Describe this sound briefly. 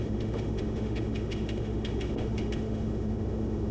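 Fan brush loaded with acrylic paint tapping against a canvas.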